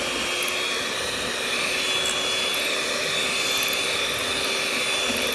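Electric mixer running at a steady speed, beating cheesecake batter in a steel bowl: an even motor whine over a whirring hum that cuts off abruptly at the end.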